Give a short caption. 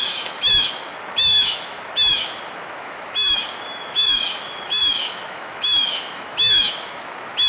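A bird calling over and over.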